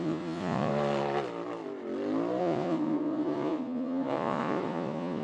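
Off-road race buggy's engine revving hard, its pitch rising and falling repeatedly as the throttle is worked on a steep dirt hill climb.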